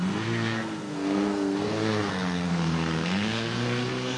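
Car engines racing on a dirt track, revving hard and easing off again and again, so the pitch climbs and drops every second or two.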